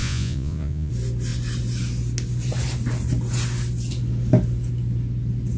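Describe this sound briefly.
Soft, scattered rustles and swishes of a paper towel and a stencil sheet being handled and pressed flat onto a wooden board.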